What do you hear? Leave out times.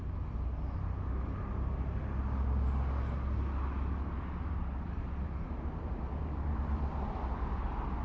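Street traffic on a city avenue: a steady low rumble of engines and tyre noise that swells and eases several times as vehicles pass.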